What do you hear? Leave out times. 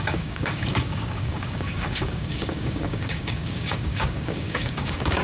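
Rubber strap wrenches and a plastic RO membrane housing being handled: scattered light clicks, knocks and rubbing as the straps are wrapped around the housing and pulled to break the tight cap loose. A faint steady low hum runs underneath.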